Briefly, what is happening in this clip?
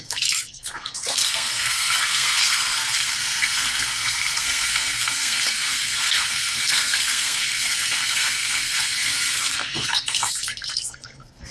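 Washbasin tap running a steady stream of water into a ceramic sink and its drain, with a continuous splashing hiss.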